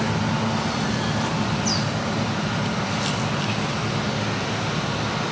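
Steady outdoor background rumble, with a short high chirp from a bird twice, about two seconds in and near the end.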